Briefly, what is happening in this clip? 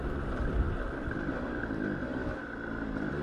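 Two-stroke 50cc Sherco supermoto engine accelerating hard up through the gears.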